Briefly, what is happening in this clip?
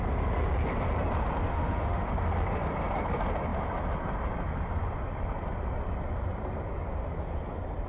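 CSX freight train passing close at speed.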